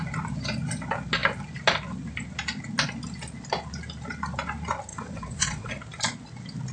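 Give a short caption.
Water dripping during a thunderstorm: irregular sharp drops landing one after another, a few louder than the rest, over a low steady noise.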